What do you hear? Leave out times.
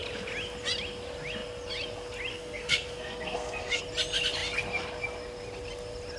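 Wild birds chirping and calling, many quick overlapping chirps, over a steady unbroken droning tone.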